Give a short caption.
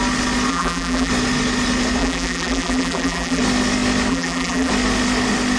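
Steady hum of running aquarium equipment over an even hiss.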